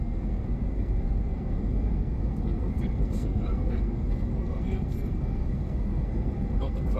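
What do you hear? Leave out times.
Steady low drone of a truck's engine and tyre noise heard from inside the cab while driving.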